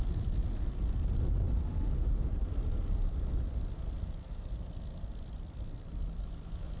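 Outboard motor of a center-console boat running under power, its propeller churning the water; a steady low rumble that eases off about halfway through.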